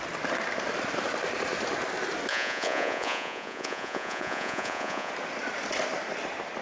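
Broken skateboard's wheels rolling over a smooth hard floor, with a quick run of three sharp clacks of the deck hitting the floor about three seconds in and another clack near six seconds.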